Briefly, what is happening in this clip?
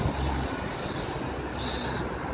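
Kyosho Inferno NEO 3.0 VE electric RC buggy running flat out with its Surpass Hobby 4076 2000kV brushless motor whining as it approaches.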